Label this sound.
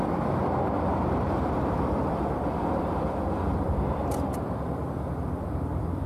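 engine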